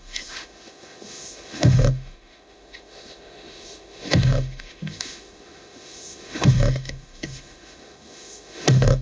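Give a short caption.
Fire axe chopping into a frozen spruce trunk.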